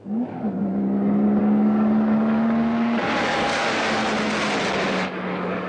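Car engine running at a steady pitch, with a loud rushing noise from about three to five seconds in.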